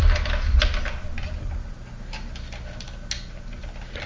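Handling noises at a computer desk while a wired mouse is plugged in: low bumps at first, then a few sharp, scattered clicks.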